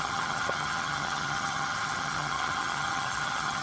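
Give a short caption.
Santoker Q5 coffee roaster running during a roast: a steady rush of air from its fan and drum, with a constant high whine on top.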